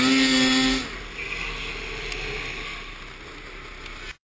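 Snowmobile engine held at high revs, then backed off about a second in to a quieter run. The sound cuts off abruptly near the end.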